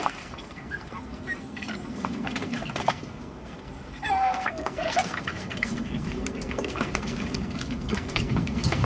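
Puppies splashing and scrabbling in shallow water in a plastic paddling pool, claws clicking on the plastic. One puppy gives a short wavering whine about three and a half to four and a half seconds in, and a briefer one right at the start.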